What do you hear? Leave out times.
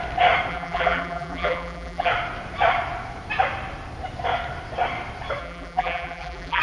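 Beagle hounds baying on the trail of a freshly jumped rabbit.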